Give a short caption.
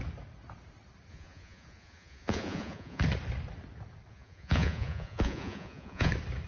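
Aerial fireworks shells bursting in a long, irregular string of sharp bangs, each trailing off in a rolling echo.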